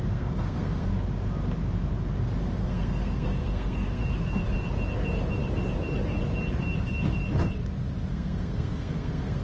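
Door-closing warning beeps aboard a standing monorail car: a rapid run of evenly spaced high beeps for about five seconds, ending in a single thump as the doors shut. The car's steady ventilation and running rumble carries on underneath.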